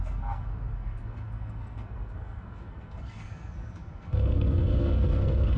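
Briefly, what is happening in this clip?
Chevrolet Impala SS engine running at a low, steady idle as the car creeps backwards out of a garage. A quieter low rumble gives way.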